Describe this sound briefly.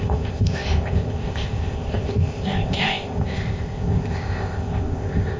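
Outdoor ambience while walking across a wooden footbridge: a steady low rumble, faint footsteps on the boards and distant voices of passers-by.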